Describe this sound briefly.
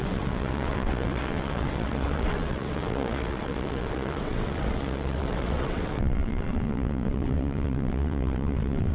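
Jet airliner engines during landing: a steady rush of jet noise with a thin high whine from the Boeing 747 as it touches down.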